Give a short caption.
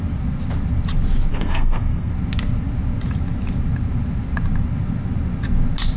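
Light handling sounds of a valve being worked into an air impact wrench handle.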